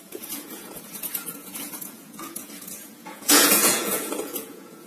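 A cockatiel's claws scratching and clicking on the wooden nest box at its entrance hole, with a louder scuffle lasting about a second just past the middle.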